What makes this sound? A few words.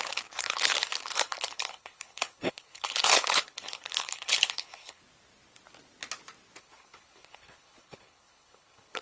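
plastic wrapper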